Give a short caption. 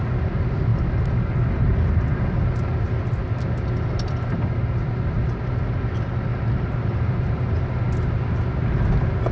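Steady drone of a car cruising at highway speed, heard from inside the cabin: a low engine and tyre rumble on the road surface, with a few faint ticks.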